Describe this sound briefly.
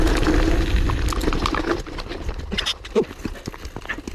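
Mountain bike descending a dirt singletrack: rumbling wind noise on a helmet camera's microphone over rattling and sharp clicks and knocks as the bike rolls over roots and bumps.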